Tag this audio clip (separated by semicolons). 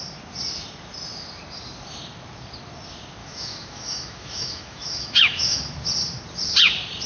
daytime; nature-ambience; Europe